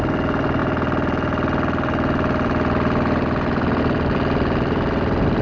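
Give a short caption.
Wooden fishing boat's engine running steadily at cruising speed, a loud, even drone with no change in pace.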